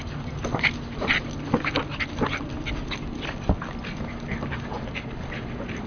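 Small dogs at play giving short, scattered excited whines and yips, with a single dull thud of a basketball being butted by a dog's nose about three and a half seconds in.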